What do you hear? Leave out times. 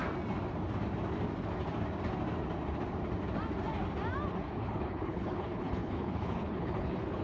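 Big Thunder Mountain Railroad mine-train roller coaster running along its track with a steady loud rumble and clatter.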